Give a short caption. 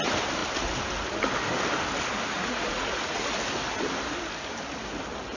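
Small sea waves breaking and washing up a sandy shore close by.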